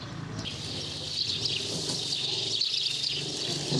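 Small birds chirping, many quick overlapping calls setting in about half a second in, over a steady low background hum.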